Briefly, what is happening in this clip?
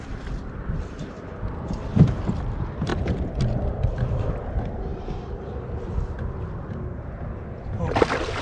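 Outdoor sound on a fishing kayak: wind rumbling on the microphone and water sloshing against the hull. Scattered light clicks and a few knocks come from rod and reel handling.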